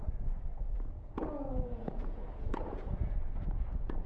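A tennis rally on clay: the ball is struck by racquets about every second and a half, and one stroke comes with a player's short grunt that falls in pitch.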